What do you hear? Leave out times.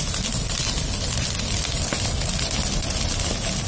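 Dry brush and thorny scrub burning in the open, a dense, steady stream of small crackles and pops over a hiss.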